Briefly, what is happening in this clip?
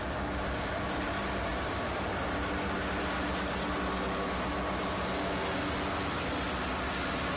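Freight train pulling out: diesel locomotives pass with a steady low engine drone and rumble. The string of freight cars follows.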